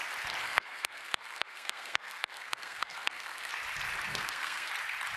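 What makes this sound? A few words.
applause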